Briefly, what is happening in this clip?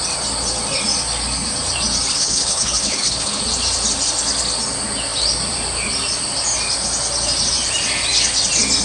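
Steady, high-pitched insect drone running throughout, with short bird chirps scattered here and there.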